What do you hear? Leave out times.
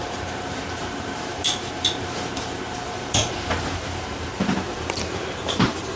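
Board game tokens being gathered up and set back down: a scatter of light, sharp clicks and taps at uneven spacing.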